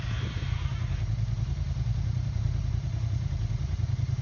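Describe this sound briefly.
Polaris Scrambler 850 ATV engine running steadily at idle.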